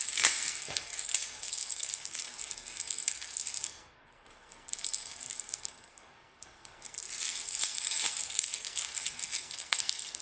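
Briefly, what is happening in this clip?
Crinkling and clicking of small plastic items handled in the hands.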